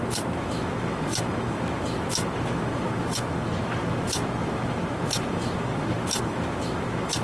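Clock ticking steadily, about one sharp tick a second with fainter ticks between, over a steady low hum.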